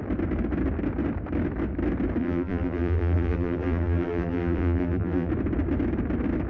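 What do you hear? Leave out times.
Grand finale of a fireworks display: a few separate bangs.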